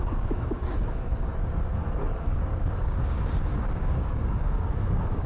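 Steady loud wind rumble on the microphone while riding a Piaggio Liberty 50 scooter at road speed, mixed with the scooter's engine and tyre noise.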